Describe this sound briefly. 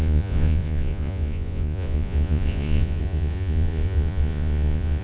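Steady low rumble of a vehicle driving.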